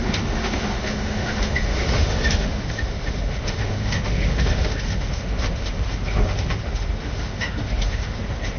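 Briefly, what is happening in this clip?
Semi truck's diesel engine running steadily, heard from inside the cab.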